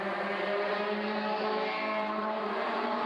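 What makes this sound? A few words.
engine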